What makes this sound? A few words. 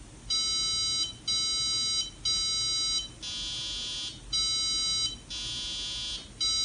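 computer beeper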